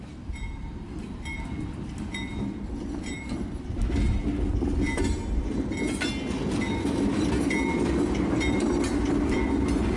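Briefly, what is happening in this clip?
Freight train rolling.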